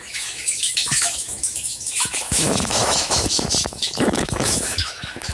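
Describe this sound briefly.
Bathwater splashing and sloshing in a bathtub, with many small knocks and clicks.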